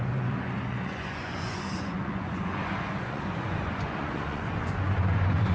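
Steady low hum and rumble of road traffic or a vehicle engine, growing louder about four and a half seconds in.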